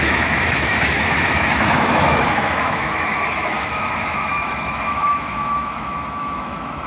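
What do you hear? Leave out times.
Trains passing at speed along the main line: a loud rush of running noise with a steady high whine.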